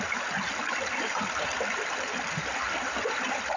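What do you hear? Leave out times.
A shallow riffle of the Buffalo River at low water, running over rounded river stones: a steady babble dotted with many small gurgles and splashes.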